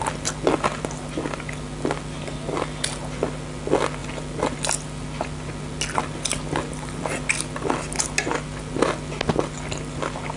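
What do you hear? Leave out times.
Close-miked eating sounds: a person chewing and biting mouthfuls of chicken curry and rice eaten by hand, with scattered wet smacks and crunchy clicks.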